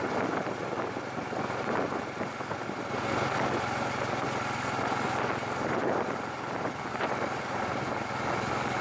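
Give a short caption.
Motorcycle engine running steadily while riding on the road.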